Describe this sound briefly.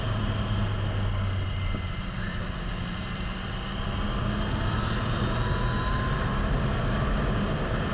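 Yamaha MT-09 three-cylinder motorcycle engine running at track speed under heavy wind noise on the microphone, the engine note rising and falling with the throttle.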